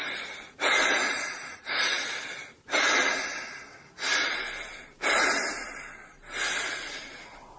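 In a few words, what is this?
breathing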